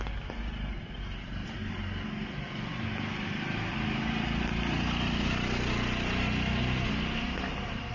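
A car driving past on a rain-wet street, its engine and tyre hiss swelling to a peak about five and a half seconds in and then fading away.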